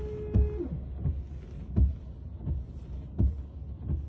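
Windshield washer pump humming with a steady tone for under a second and then cutting off, with no fluid coming out: the pump is running dry because the washer reservoir is empty ('Washer Fluid Low'). The wipers then sweep the dry windshield with a dull thump about every 0.7 s.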